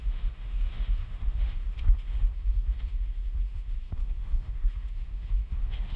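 Wind buffeting the microphone of a camera carried on a cantering horse: a heavy, uneven low rumble.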